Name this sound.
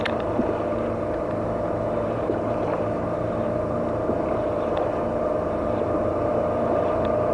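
motor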